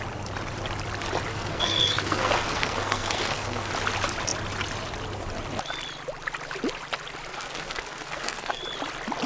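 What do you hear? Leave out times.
Water splashing and trickling in irregular surges.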